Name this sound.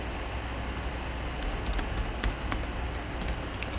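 computer keyboard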